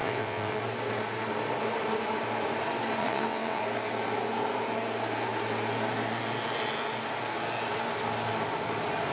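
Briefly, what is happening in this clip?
Thermal fogging machine running steadily, its pulse-jet engine giving a loud, continuous droning hum while it pumps out insecticide fog.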